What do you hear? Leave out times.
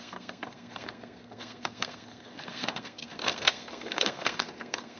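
Newsprint flyer pages rustling and crackling as they are handled and turned, in three bursts of rustle with quieter stretches between.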